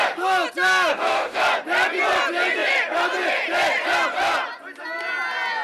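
A group of about thirty people shouting a rhythmic chant in unison, about two to three loud syllables a second. The chant stops about four and a half seconds in, leaving a quieter murmur of mixed voices.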